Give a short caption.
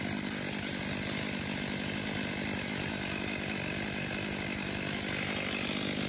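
Stihl MS500i fuel-injected two-stroke chainsaw running.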